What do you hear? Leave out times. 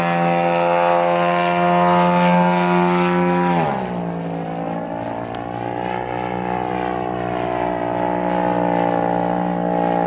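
Engine and propeller of a giant-scale 45% Decathlon RC airplane in flight.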